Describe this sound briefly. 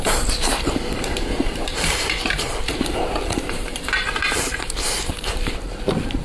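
Close-up eating and handling sounds from crispy fried food on bamboo skewers: irregular crackling, crunching and sharp clicks as the skewers are handled against a plate, dusted with seasoning and bitten.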